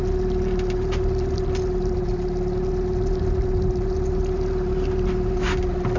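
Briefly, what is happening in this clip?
Boat motor running steadily with an even hum.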